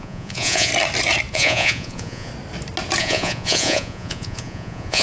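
A utensil scraping and clinking around inside a tin can of blueberry pie filling as the filling is scraped out, in two bouts of about a second each.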